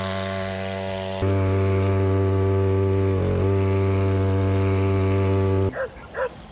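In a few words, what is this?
scooter engine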